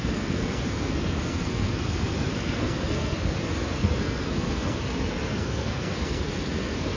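Large waterfall pouring onto rocks close by: a steady, unbroken rush of water, heaviest in the low end.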